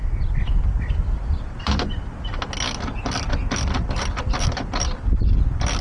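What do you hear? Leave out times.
Hand ratchet wrench clicking in quick repeated strokes while tightening the tonneau cover's mounting clamps to the truck bed rail.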